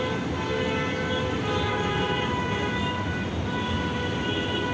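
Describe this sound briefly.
Congested city road traffic: many vehicle horns honking over one another above a steady bed of engine and road noise from buses, cars and auto-rickshaws.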